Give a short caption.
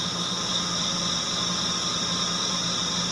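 A steady, unchanging hiss with a low hum beneath it.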